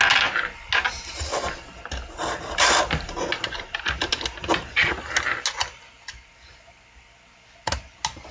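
Clicks and rattles of an RG-58 coaxial cable's metal BNC connectors being handled and fitted onto the oscilloscope's input jacks, in an irregular run that stops about five and a half seconds in and starts again about two seconds later.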